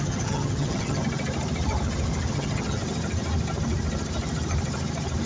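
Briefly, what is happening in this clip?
Robinson R44 II helicopter's piston engine and rotor running steadily, heard from inside the cabin.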